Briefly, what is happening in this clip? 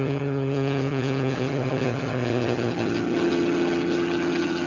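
Extra 300 aerobatic monoplanes flying past, their propeller and six-cylinder piston engines running at high power.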